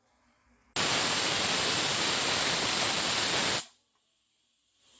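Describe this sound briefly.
Pressure cooker whistling.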